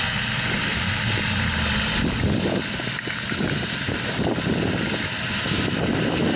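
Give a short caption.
John Deere 7230R tractor's six-cylinder diesel engine running steadily under load while pulling a Väderstad Rapid seed drill.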